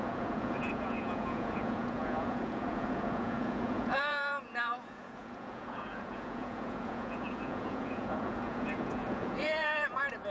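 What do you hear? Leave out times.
Steady road and engine noise inside a moving car's cabin, with a low steady hum.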